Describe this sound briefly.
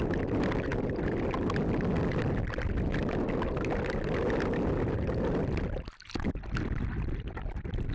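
Loud, muffled rushing and churning of water over a camera's microphone held under the sea surface from a small boat.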